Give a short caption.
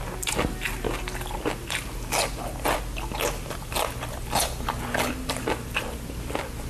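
Close-miked ASMR eating: a person biting and chewing crunchy food, crispy baked pork belly skin and raw cucumber.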